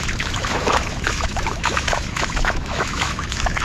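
Shallow water sloshing and splashing in uneven strokes as a person wades through it, over a low steady rumble.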